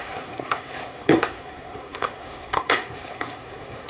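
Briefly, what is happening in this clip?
Plastic back cover of a Google Nexus 7 (2012) tablet being pressed onto its frame, the clips snapping into place one after another as sharp clicks.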